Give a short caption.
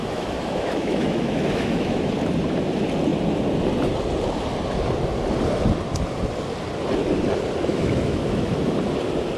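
Ocean surf washing over a rocky shore and into a gully, swelling and easing as the waves come in, with wind buffeting the microphone.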